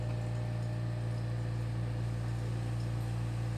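Portable air conditioner running: a steady low hum with a few faint steady tones above it.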